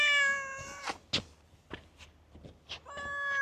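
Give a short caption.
Calico cat meowing.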